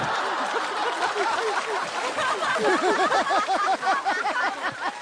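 Studio audience laughing loudly together, with clapping mixed in, easing off a little toward the end.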